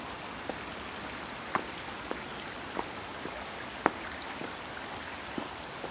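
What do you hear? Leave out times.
Small rocky stream trickling: a steady wash of running water with scattered, irregular sharp drips and plinks.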